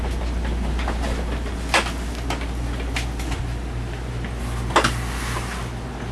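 Scattered knocks and clicks, two louder ones about one and a half and four and a half seconds in, over a steady low hum inside a boat's cabin.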